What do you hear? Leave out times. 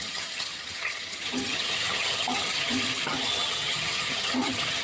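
Sliced onions sizzling as they fry in hot mustard oil in a nonstick kadai, with a wooden spatula knocking and scraping against the pan as they are stirred.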